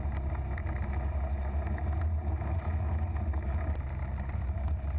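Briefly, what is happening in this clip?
Snowmobile engine revving up and down under load in deep powder, heard close from the sled itself, with its pitch repeatedly rising and falling.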